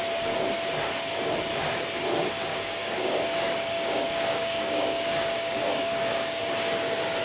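Vacuum cleaner running over carpet: a steady rush of air with a thin, constant whine, swelling and easing about once a second.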